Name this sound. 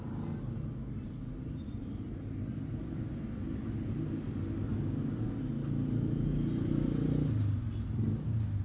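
rumble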